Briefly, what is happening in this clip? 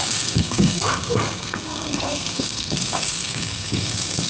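Oil sizzling in a wok as chili flakes fry, stirred with a spatula, with occasional sharp clicks through the steady hiss.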